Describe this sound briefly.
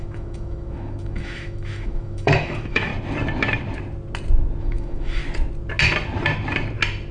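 Wooden rolling pin rolling out yeast dough on a floured countertop.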